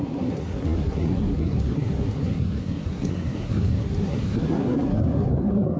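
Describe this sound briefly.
Thunderstorm: loud rolling thunder rumbling on and off, swelling and fading over steady rain.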